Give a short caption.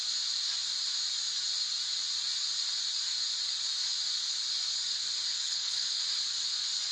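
Artificial white noise: a steady, unchanging high-pitched hiss with almost nothing in the low end.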